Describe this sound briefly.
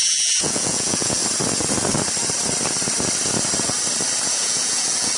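Angle grinder with a diamond blade cutting porcelain tile.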